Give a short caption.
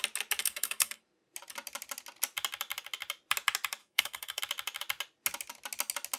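Steady typing on a GK61 60% mechanical keyboard with stock, unlubed Gateron optical yellow linear switches: rapid key clicks and bottom-outs, broken by a few short pauses.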